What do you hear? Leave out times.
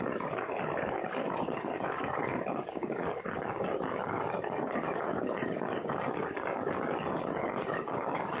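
Steady rain falling, a dense patter of drops, with two brief dips in level.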